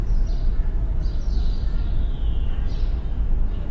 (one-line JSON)
{"title": "Berlin Bürknerstr., backyard window - quiet spring ambience", "date": "2020-05-15 13:30:00", "description": "quite spring ambience in backyard, black cap (Möcnchsgrasmücke) and other birds\n(Raspberry PI Zero / IQAudioZero / Primo EM172)", "latitude": "52.49", "longitude": "13.42", "altitude": "45", "timezone": "Europe/Berlin"}